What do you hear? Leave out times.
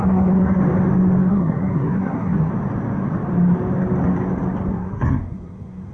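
Steady outdoor city noise with a low hum coming through an open balcony sliding door.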